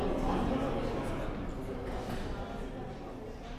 Quartier des Bruyères, Ottignies-Louvain-la-Neuve, Belgique - Corridor discussions
In the wide hall of the criminology school, people are discussing.